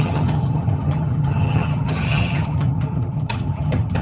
Furnace Burning
burning, stove, Furnace, ignite, fire